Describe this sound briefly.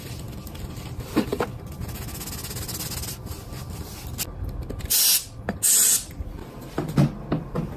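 Hands handling household items such as shoes, a plastic bag and clear plastic storage drawers: a string of clicks, knocks and scrapes with short bursts of plastic rustling.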